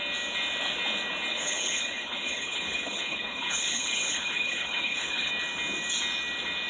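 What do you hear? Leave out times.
Double-stack intermodal well cars rolling steadily past, a continuous rumble and clatter of steel wheels on rail, with a steady high whine over it.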